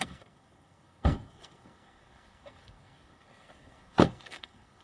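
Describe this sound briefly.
Car doors opening and being shut.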